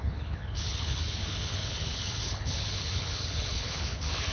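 A steady hiss that comes in suddenly about half a second in, over a low rumble; a bird chirps a few times before the hiss starts.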